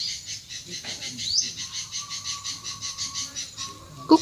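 Insects chirring in a fast, even pulse of about six beats a second, high-pitched, with a faint held tone in the middle; near the end come quick repeated "kuk kuk" calls.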